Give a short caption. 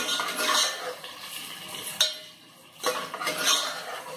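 Steel spoon stirring sliced onions in hot oil in an aluminium pot, scraping and clinking against the metal in several bouts with short pauses between them.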